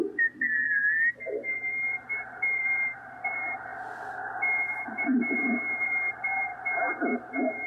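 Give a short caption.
Lower-sideband voices from the 40 m amateur band coming through a Yaesu FTdx5000MP receiver. The audio sounds narrow and muffled, cut off sharply by the DSP width filter.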